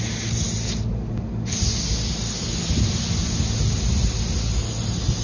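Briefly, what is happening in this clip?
Steady loud hiss over a low, even machinery hum.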